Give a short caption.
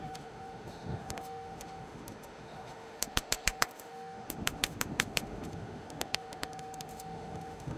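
A shovel blade striking and packing the dirt of a bike jump's lip, in quick runs of sharp knocks.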